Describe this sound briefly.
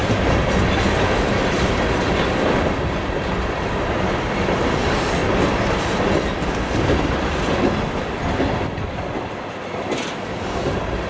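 Freight train of tank cars rolling past, with steady steel-wheel and rail noise throughout.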